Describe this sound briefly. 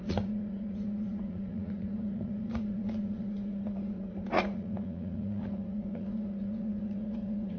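Light clicks and taps from hands working over a plastic food container of cucumbers in marinade.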